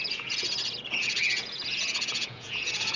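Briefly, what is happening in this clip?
Budgerigars chirping in rapid, unbroken chatter, many short high chirps close together.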